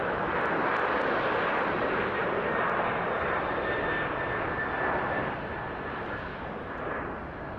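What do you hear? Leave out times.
Boeing 737-800's two CFM56-7B turbofan engines at takeoff thrust during the takeoff roll and climb-out.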